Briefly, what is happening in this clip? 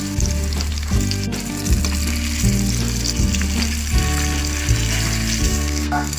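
Flour-dredged salmon pieces shallow-frying in hot oil in a pan.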